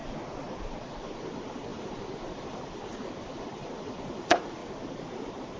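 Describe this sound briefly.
A river rushing steadily.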